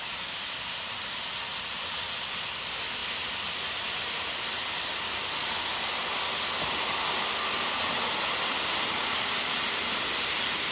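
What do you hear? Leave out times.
HO scale model freight trains running past on the track: a steady hiss of wheels rolling on rail and the locomotive motors.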